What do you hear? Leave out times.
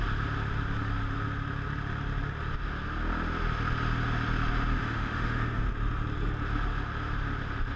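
Off-road motorcycle engine running steadily as it is ridden along a track, heard from a helmet-mounted camera.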